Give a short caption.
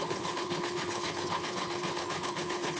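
CNY E900 computerized embroidery machine stitching out a test design: the needle runs at a rapid, even rate over a steady motor whine.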